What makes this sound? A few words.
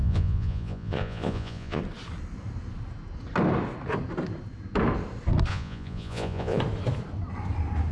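air intake box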